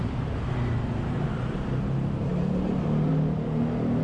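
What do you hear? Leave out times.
Street traffic.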